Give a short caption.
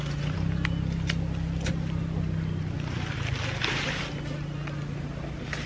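A steady low engine drone that shifts in pitch a couple of times, with a few sharp clicks and bursts of rustling on top as dry leaves are handled and lit with a lighter.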